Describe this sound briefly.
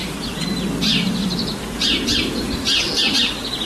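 Small garden songbirds chirping and singing, many short high calls and trills overlapping, over a faint low hum.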